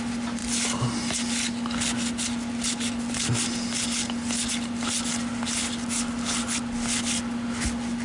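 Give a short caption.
Cardboard baseball cards being flicked and slid one at a time off a stack in the hands, a steady run of light papery clicks and rustles.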